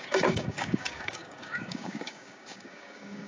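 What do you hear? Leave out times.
A BMX bike being lifted out of its wooden stand.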